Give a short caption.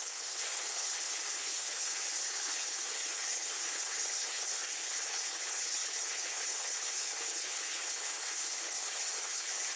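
Wood-Mizer LT40 portable band sawmill running and sawing through a cottonwood cant, a loud, steady, unbroken cutting noise.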